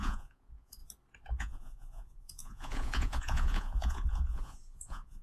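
Typing on a computer keyboard: a few scattered key clicks, then a fast, loud run of keystrokes from about one and a half seconds in until about five seconds in, as a web address is entered.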